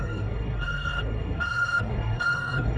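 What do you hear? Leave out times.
XCMG XC7-SV12 skid steer loader's diesel engine running as it manoeuvres.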